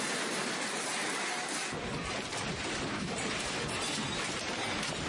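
Loud, continuous rushing noise of tsunami floodwater churning with debris, with a deep rumble joining about two seconds in.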